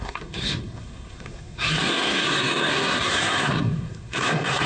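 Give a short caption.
Power drill driving a screw into a wooden roof rafter.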